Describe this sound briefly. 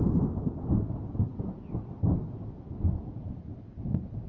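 A close thunderclap breaks out suddenly.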